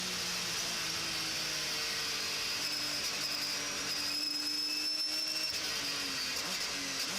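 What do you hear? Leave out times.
Porsche 911 GT3 Cup race car's flat-six engine at racing speed, heard from inside the cockpit.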